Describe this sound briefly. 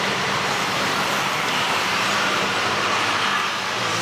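Steady road traffic noise from passing vehicles, with a low engine hum and a couple of brief clicks.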